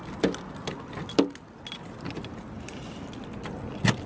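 Keys on a keyring jangling and clicking against a car door as a key is worked in a frozen door lock, with a few sharp clicks in the first second and a half.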